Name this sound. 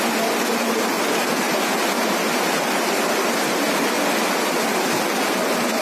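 rain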